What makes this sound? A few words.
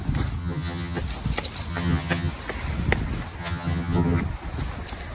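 footsteps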